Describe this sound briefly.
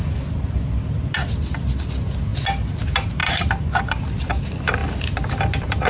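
Hands working on a motorcycle engine: scattered clicks and knocks of small metal and plastic parts being handled.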